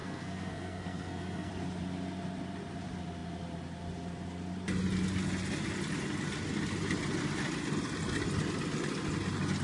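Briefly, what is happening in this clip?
Kubota rice combine harvester's diesel engine and threshing machinery running steadily with a low, even hum.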